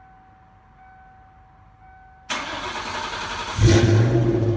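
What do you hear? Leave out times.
1997 Ford Mustang SVT Cobra's 4.6-litre four-valve V8, breathing through a BBK X-pipe and Flowmaster 40 Series mufflers, cold-started.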